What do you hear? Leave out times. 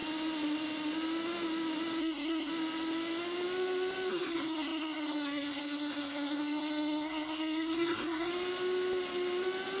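Esco Prepzilla pipe end prep machine running steadily, its motor giving a loud whine as the cutter bevels a steel pipe end and peels off a curling chip. The pitch sags and recovers slowly a few times as the cutting load changes.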